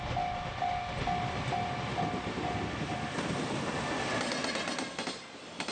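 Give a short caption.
Freight wagons passing over jointed rail, their wheels giving a rhythmic clickety-clack at every rail joint.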